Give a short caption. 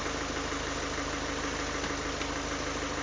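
Peugeot 1.6 HDi four-cylinder turbodiesel idling steadily while injector-cleaning fluid is drawn in through the intake. It runs evenly with no injector tick-tick left, a sign the injectors have come clean.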